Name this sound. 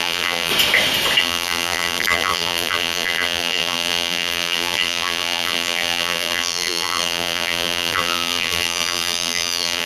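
kitten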